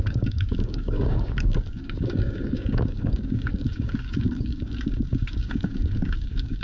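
Underwater ambience as picked up by a camera submerged in the sea: a constant low, muffled rumble of water movement with frequent short clicks and crackles scattered through it.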